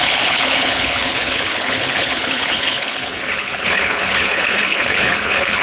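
Papaya slices cooking in coconut milk in a pan, giving a steady sizzle while a spatula stirs them.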